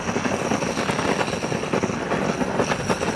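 Handheld gas weed-burner wand burning with a low, lazy flame: a steady rushing noise with an irregular flutter.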